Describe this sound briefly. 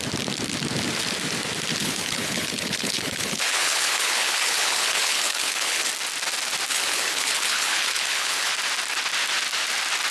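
Steady rain falling in a forest, an even hiss throughout.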